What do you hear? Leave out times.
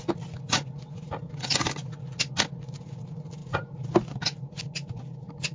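Hands peeling ripe saba bananas.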